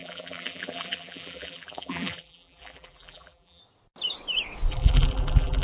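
Water pouring from a watering can into a potted plant, a soft steady splash that stops after about two seconds. A few short bird chirps follow, then about four seconds in a loud rushing noise with a low rumble comes in.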